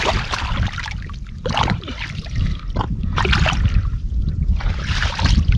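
Hands splashing and sloshing through shallow muddy water while groping in the mud for fish, in irregular bursts a second or two apart, over a steady low rumble.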